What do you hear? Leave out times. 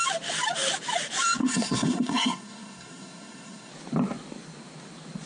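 A small harmonica played by a young child.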